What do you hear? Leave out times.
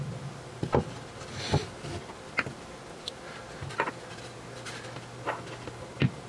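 Hard knocks of a hand pounding on a wooden board laid over a small printed part, forcing a very tight-fitting piece in by brute force. A few scattered blows come first.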